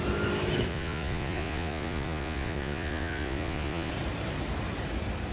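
Steady street traffic noise, with a short louder rush about five seconds in.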